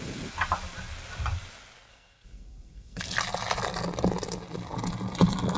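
Fresh cream simmering to a foam in a saucepan, then after a short pause hot cream poured in a thin stream into a glass measuring jug over dark chocolate pieces, splashing as it lands.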